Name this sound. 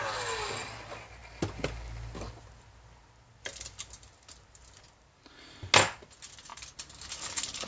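heat gun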